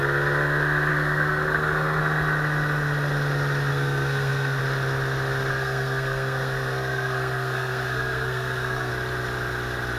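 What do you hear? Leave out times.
Small outboard motor on an inflatable boat running steadily under way.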